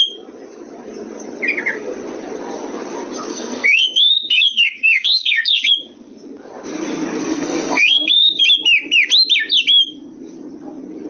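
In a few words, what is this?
songbird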